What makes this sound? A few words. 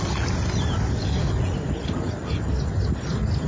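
fish splash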